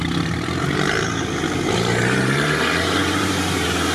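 Engine of an off-road 4x4 heard from on board, running under load through mud, its pitch climbing a little about two seconds in.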